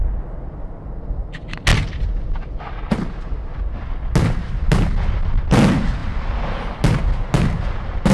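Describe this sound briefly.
Italian aerial firework shells bursting one after another.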